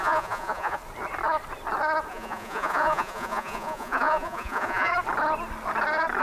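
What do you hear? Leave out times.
A flock of brent geese calling.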